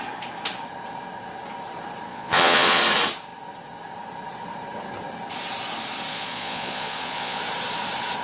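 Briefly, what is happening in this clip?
Hissing from a large-scale Pennsylvania H10 live-steam locomotive being fired up. There are a few light clicks first.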